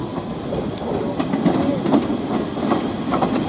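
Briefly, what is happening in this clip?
Nagano Electric Railway 3500 series electric train rolling slowly past at close range through the station's pointwork, wheels clicking over rail joints with faint squeals on the curves.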